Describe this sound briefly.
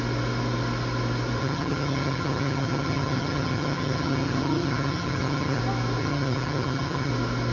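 Countertop air fryer running with a steady fan hum while it cooks.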